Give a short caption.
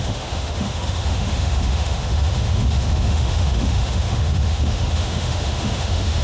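Car interior while driving in heavy rain.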